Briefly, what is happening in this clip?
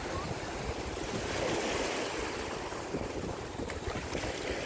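Ocean surf.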